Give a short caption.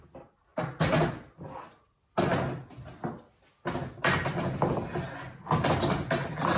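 Metal bar clamps and walnut boards handled on a wooden workbench.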